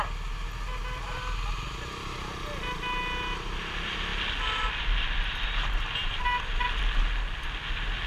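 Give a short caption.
Motorcycle riding through traffic: steady engine and road noise with wind on the microphone.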